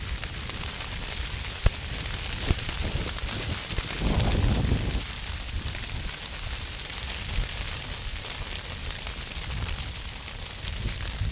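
Field grass burning along a wide flame front: a loud, steady crackling hiss. A low rumble comes in about four and a half seconds in and again near the end.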